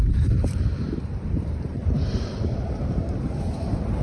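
Wind buffeting the microphone: an uneven low rumble with no other distinct sound.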